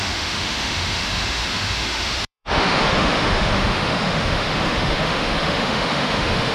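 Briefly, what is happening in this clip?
Steady rush of water falling over a small, largely artificial waterfall.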